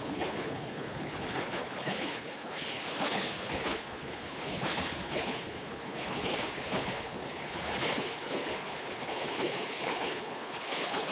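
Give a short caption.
Container wagons of a JR Freight train rolling past close by at speed: a steady loud rolling noise with a repeated clickety-clack as the wheel sets cross rail joints.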